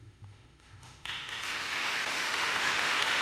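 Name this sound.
applause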